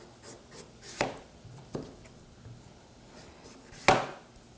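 Kitchen knife chopping sweet potatoes on a cutting board: a few irregular chops, the sharpest about four seconds in, with lighter taps between.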